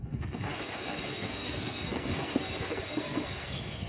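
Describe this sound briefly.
Electric paddle mixer (a drill with a mixing paddle) churning concrete in a tub.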